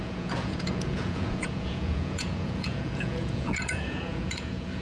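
Light metallic ticks and clinks of a steel combination wrench being handled against a nut welded onto a broken exhaust manifold bolt on a cast-iron cylinder head, with a quick cluster of clinks about three-quarters of the way through. A steady low hum runs underneath.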